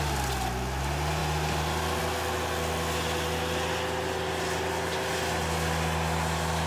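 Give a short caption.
Bobcat T320 compact track loader's diesel engine running at high revs, its pitch sagging and recovering a few times as it lugs under the load of the bucket digging and pushing dirt.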